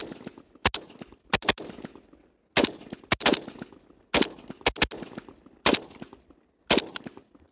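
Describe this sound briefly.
AK-47 assault rifle firing about fourteen shots at an uneven pace, single shots mixed with quick doubles, each crack trailing off in an echo.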